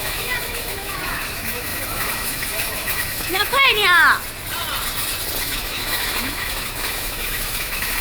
Fu Jia St., Shanghai - in the old streets
Walking in the old streets and the voice of the market, Walking through the streets in traditional markets, Binaural recording, Zoom H6+ Soundman OKM II